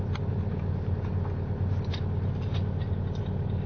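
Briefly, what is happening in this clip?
An engine idling steadily throughout.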